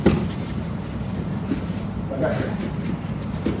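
Two barefoot wrestlers grappling on foam mats in a large hall, with low background noise and one short, sharp knock just after the start. A man calls out "hey" at the very end.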